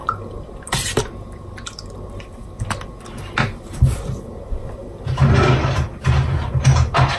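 Plastic spoon stirring a thick, creamy salad of gelatin cubes and coconut strips in a plastic bowl: wet squelches and a few light clicks of the spoon against the bowl. A louder burst of handling noise follows near the end.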